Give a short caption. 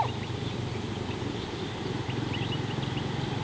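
Outdoor wildlife ambience: a steady low background rumble with faint small-bird chirps.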